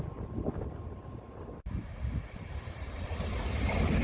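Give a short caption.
Shinkansen N700-series trains passing station platforms.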